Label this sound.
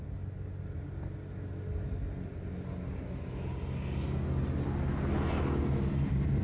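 car engine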